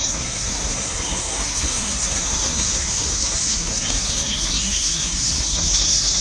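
Outdoor ambience: a steady low rumble with insects droning in a high, even band that grows a little stronger about halfway through.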